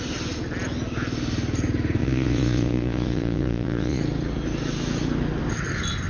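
A motor vehicle engine running, growing louder about one and a half to two and a half seconds in and then holding steady.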